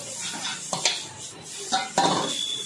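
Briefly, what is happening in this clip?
Steel ladle and spatula clanking and scraping against a large iron wok as noodles are stir-fried and tossed.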